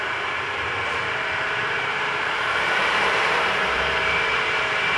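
Steady mechanical whirring noise with a faint hum, growing a little louder about three seconds in.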